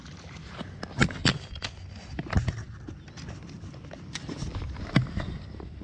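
Footsteps on wet sand, with several sharp knocks and rustling of clothing close to the microphone.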